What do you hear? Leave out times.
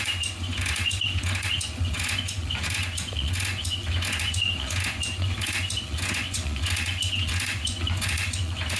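Wooden treadle spinning wheel turning.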